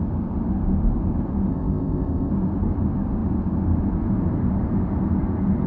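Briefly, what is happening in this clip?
Car cabin road and tyre noise while driving.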